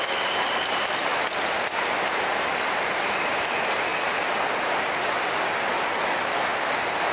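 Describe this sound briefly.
Crowd applauding steadily in an ice hockey arena.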